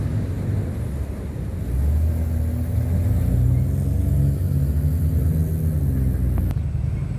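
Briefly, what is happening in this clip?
Long freight train of loaded trash cars rolling steadily over a steel railroad bridge, a continuous low rumble.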